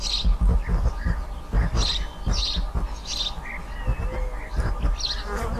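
Sparrows chirping, short high chirps repeated every half second to a second, with low irregular rumbling underneath.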